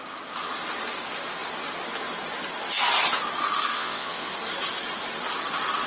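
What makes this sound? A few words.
fishing reel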